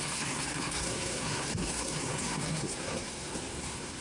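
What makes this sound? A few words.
pouring liquid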